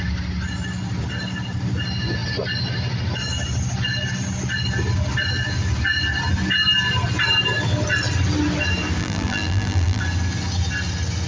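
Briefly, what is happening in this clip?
Metrolink EMD F59PH diesel locomotive rolling past at close range, its engine running with a steady low rumble, as the train pulls into the station.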